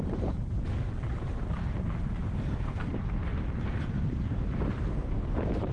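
Wind buffeting the microphone of a mountain bike descending a trail: a constant low rumble, broken every second or so by short rattles and knocks from the bike going over bumps.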